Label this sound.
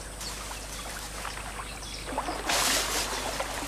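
cow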